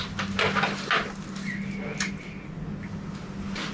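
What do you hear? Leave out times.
Handling noise of an airsoft rifle replica and tactical gear.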